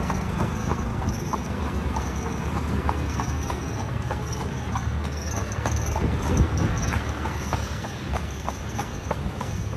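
A horse's hooves clip-clopping steadily on an asphalt road, about three beats a second, over a steady rumble of street traffic. A passing vehicle's engine swells louder about halfway through.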